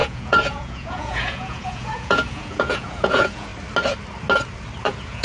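Metal spatula clanking and scraping against a large iron wok as beef is stir-fried, about ten sharp clanks at roughly two a second, over a low sizzle.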